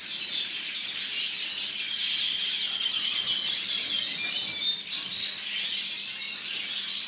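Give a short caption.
A caged white-mutation European goldfinch singing without a break, a dense run of quick chirps and trills. A faint steady low hum sits underneath.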